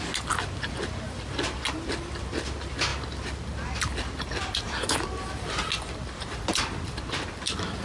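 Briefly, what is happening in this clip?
Close-up chewing of stir-fried broccoli and shrimp.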